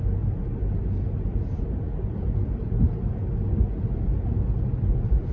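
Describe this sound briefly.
Steady low rumble of a car driving on wet streets, heard from inside the cabin: engine and tyre road noise.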